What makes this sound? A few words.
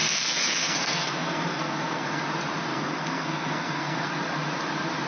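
machine hum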